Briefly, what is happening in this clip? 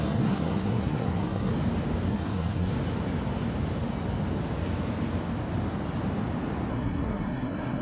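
Amtrak Capitol Corridor passenger train with its EMD F59PHI diesel locomotive rumbling away after passing. The noise slowly fades, with a faint high steady tone above it.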